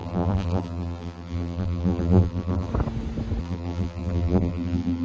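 Wind buffeting the microphone in gusts, over a steady low hum that holds one pitch and grows a little louder near the end.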